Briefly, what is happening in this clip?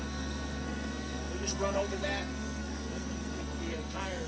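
Kubota BX23S subcompact tractor's three-cylinder diesel engine idling steadily, with a few faint words from a man's voice over it.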